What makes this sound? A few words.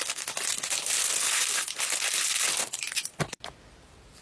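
plastic bag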